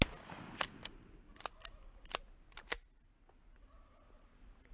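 A single shotgun shot about a quarter second in, with a short echo. Then a quick run of about seven sharp clicks over the next three seconds.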